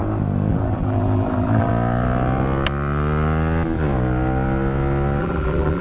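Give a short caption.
Yamaha R15 V3's single-cylinder engine pulling hard, its pitch climbing steadily and falling back at each upshift.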